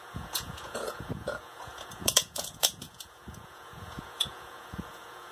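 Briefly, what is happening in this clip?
Close-up eating sounds: many sharp clicks and cracks as a boiled claw's shell is broken and picked apart by hand, over wet chewing and lip smacking.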